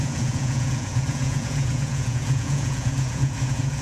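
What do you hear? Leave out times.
Warmed-up 468 cubic-inch big-block V8 with a Mutha Thumpr roller cam, idling steadily.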